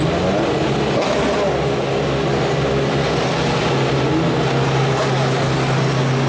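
DTM race cars' V8 engines running at low, steady pit-lane speed, a steady drone that holds one pitch and grows stronger in the second half as a car passes close below.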